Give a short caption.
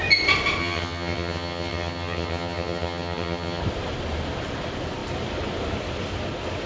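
Scania L141's V8 diesel running steadily as the truck drives slowly away, a continuous low engine sound.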